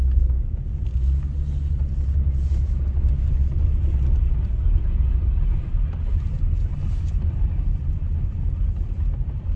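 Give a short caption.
Low, steady rumble of a car driving slowly, heard from inside the cabin.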